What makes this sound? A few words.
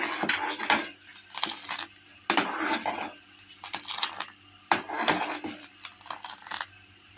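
ladle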